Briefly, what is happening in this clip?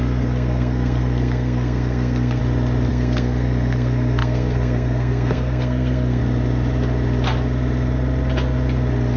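Hitachi mini excavator's diesel engine running steadily under load while the bucket pushes and digs at a poplar tree's trunk and roots.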